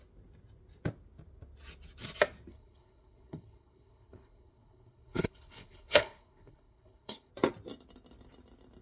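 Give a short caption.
Chef's knife cutting limes into halves and wedges on a plastic cutting board.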